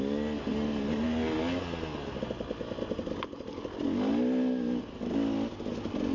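KTM 300 two-stroke dirt bike engine being throttled on and off, its pitch climbing and dropping again and again. There is one sharp knock about three and a half seconds in.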